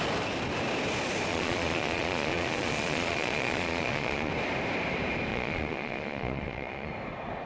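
Kyushu Shinkansen bullet train passing through the station without stopping at about 260 km/h: a loud rush of air and wheel-on-rail noise with a steady hiss over it, easing off over the last few seconds as it recedes.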